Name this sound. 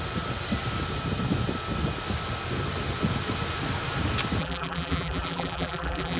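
car blower fan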